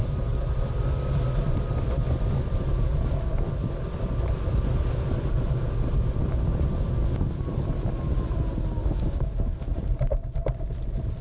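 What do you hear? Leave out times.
Onewheel electric skateboard riding fast over grass: heavy wind rumble on the board-mounted microphone and tyre noise, with the hub motor's faint whine drifting up and down in pitch as the speed changes.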